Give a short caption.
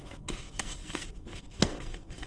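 Gloved hand beating a soft gemat batter of flour, yogurt and water in a plastic bowl.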